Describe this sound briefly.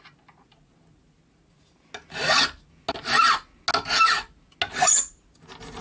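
Hand hacksaw cutting a small steel part held in a vise.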